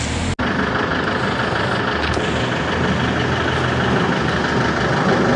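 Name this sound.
car engine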